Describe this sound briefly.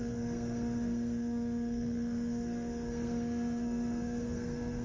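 Sonicmodell Binary's twin 2212 KV1100 brushless motors with APC 8x6 propellers, heard from on board in cruise flight. They give a steady, unchanging drone over a rush of wind on the microphone.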